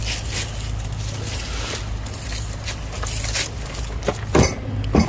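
Rustling and scraping close to the microphone, with a sharp knock a little past four seconds in and a softer one about half a second later, over a steady low hum.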